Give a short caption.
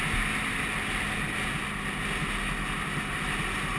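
Vespa PX200 scooter's two-stroke single-cylinder engine running on a winding descent.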